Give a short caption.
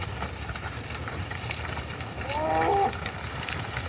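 A herd of cattle walking over snow-covered ground: the soft shuffling and crunching of many hooves.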